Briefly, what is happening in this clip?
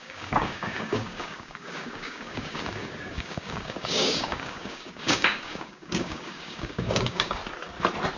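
Scuffs, scrapes and knocks of boots, hands and clothing on rock as a person climbs and crawls through a narrow cave passage.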